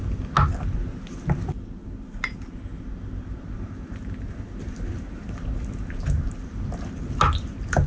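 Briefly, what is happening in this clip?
Wooden spoon stirring spiced water in a glass bowl: liquid sloshing and dripping, with a few sharp taps of the spoon against the glass.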